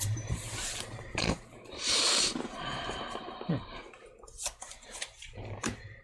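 Small clicks and taps of playing cards being handled and set down on a playmat, with one louder short hiss about one and a half seconds in.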